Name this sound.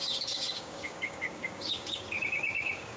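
bird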